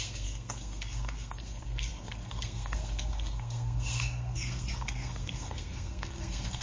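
A young monkey biting and chewing pieces of fruit, small sharp clicks and crunches coming at irregular moments, over a steady low hum.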